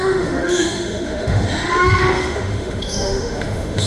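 Basketball gym ambience during a stoppage: distant voices calling out across the hall in the middle, with short high squeaks of basketball shoes on the hardwood court at the start and just after three seconds.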